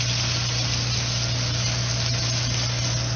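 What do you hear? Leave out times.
Beef chuck roast searing in hot oil in a cast iron pot.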